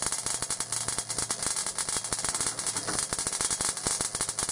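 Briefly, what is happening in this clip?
High-voltage electrical discharges crackling rapidly and densely inside a modified 200-watt incandescent bulb fed by a Leyden-jar capacitor bank.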